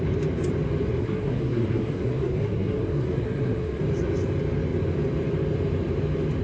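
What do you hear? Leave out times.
Steady cabin rumble of an Airbus A220-300 in descent: engine and airflow noise from its Pratt & Whitney PW1500G geared turbofans.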